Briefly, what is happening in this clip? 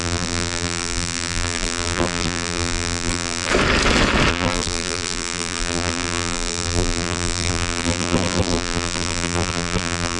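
Wind rushing over the action camera's microphone while a mountain bike rolls down a dirt singletrack, with the tyres rumbling on the dirt.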